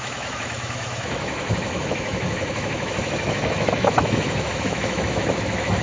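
A vehicle's engine running steadily, a constant low hum under general noise.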